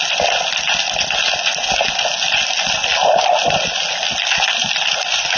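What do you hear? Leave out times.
Underwater ambience: a steady water hiss with dense faint crackling and clicking.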